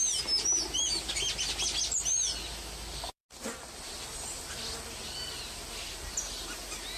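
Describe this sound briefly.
Golden-chevroned tanager singing.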